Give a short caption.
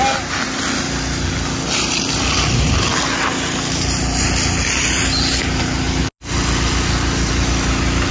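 A truck engine running steadily under the hiss of a fire hose spraying water onto a smoldering semi truck, with indistinct voices now and then.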